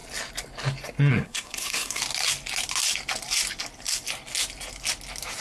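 Close-up crunchy chewing of an air-fried stuffed chili pepper and a bite of crisp lettuce: many short crisp crunches and wet mouth sounds. A short loud 'mmm' hum about a second in.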